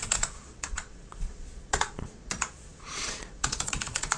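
Computer keyboard typing: short runs of quick keystrokes with pauses between them, the fastest run a little before the end.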